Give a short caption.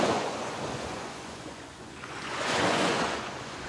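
East Sea surf breaking on the beach and washing back.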